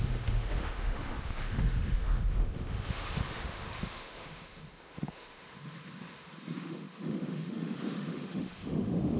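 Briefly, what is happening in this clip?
Wind buffeting the camera microphone in a heavy low rumble while skiing downhill, with the hiss of skis sliding over snow.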